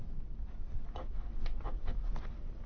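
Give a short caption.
Gloved hands working on a vintage Fein tapper's metal motor housing, trying to free an internal part: several scattered knocks and clicks of metal parts being handled.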